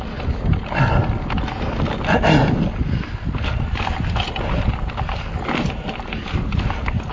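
Mountain bike clattering over rough trail, with irregular knocks and rattles over a steady rumble and wind buffeting the microphone.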